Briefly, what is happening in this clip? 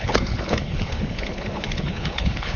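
Mountain bike rolling over a rough trail: a steady low rumble of tyres and wind buffeting the microphone.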